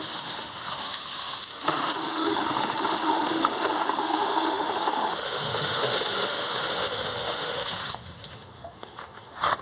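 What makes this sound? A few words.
tap water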